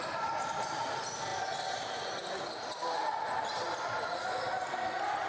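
Basketball being dribbled on a hardwood gym court during live play, with players' footsteps and voices in the echoing hall.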